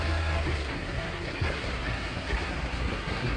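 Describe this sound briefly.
Heavy rain pounding on a car's windshield and roof, heard from inside the car as a dense steady patter of drops.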